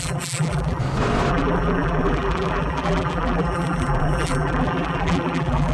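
Street-side background noise: a steady low hum under traffic-like noise that swells about a second in, with two short high hissing bursts, one near the start and one about three and a half seconds in.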